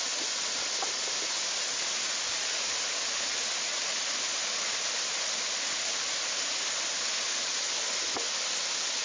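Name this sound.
water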